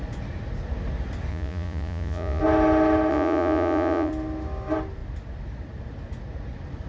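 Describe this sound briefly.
Pacific Surfliner passenger train running, its steady rumble heard from aboard. The locomotive's chord air horn sounds the grade-crossing signal: two long blasts, a short one.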